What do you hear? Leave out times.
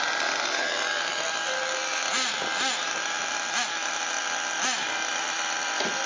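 Small engines of radio-controlled monster trucks running steadily.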